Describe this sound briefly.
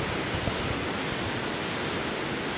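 Steady rushing of the Jhelum River's water over shallow gravel riffles, an even hiss with no pitch, broken by a few soft low bumps.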